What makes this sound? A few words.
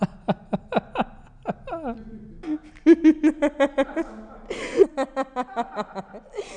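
laughter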